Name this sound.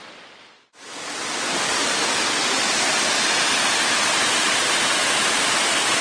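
waterfall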